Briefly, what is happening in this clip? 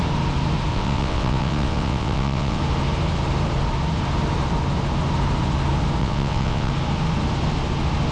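Helicopter in steady flight: a loud, unchanging drone of engine and rotors with a strong low hum.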